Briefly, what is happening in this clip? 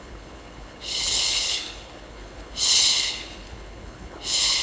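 A person breathing hard on stage.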